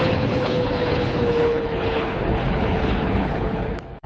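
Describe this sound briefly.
Twin-engine jet airliner passing low overhead on final approach to land.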